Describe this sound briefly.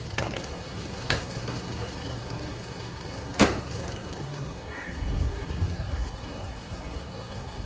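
A knife chopping down through stacks of samosa pastry sheets, giving a few sharp knocks on the wooden board.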